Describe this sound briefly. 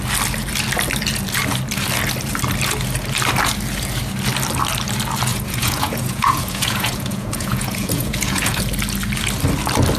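Wet squelching and squishing of gloved hands kneading chicken pieces in a thick yogurt marinade in a glass bowl, with irregular small smacks. A steady low hum lies underneath.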